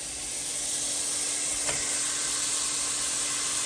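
Chopped onion, tomato, garlic and ginger sizzling in oil in a pot, a steady hiss, with one light knock about two seconds in as raw chicken pieces go into the pot. A faint steady hum runs underneath.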